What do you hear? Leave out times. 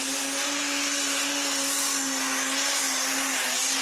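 Pro Stock pulling tractor's turbocharged diesel engine under full power, hauling the weight sled.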